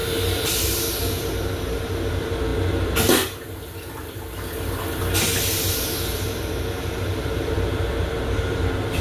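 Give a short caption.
A toilet flush cycle in an M7 electric railcar's restroom: three short hissing sprays of water rinse the bowl, and there are a few sharp knocks. Under it all runs the steady rumble and hum of the moving train.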